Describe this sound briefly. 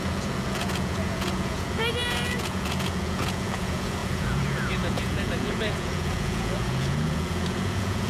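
Steady low engine drone, like a nearby running engine or generator.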